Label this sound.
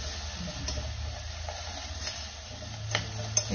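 spoon stirring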